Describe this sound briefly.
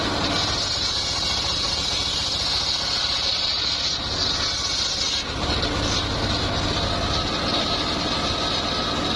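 Home-built bench circular saw ripping a teak log, its engine-driven blade running without a break.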